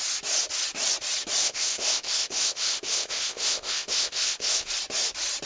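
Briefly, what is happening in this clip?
Sandpaper rubbed back and forth in quick, even strokes, a steady scratchy hiss.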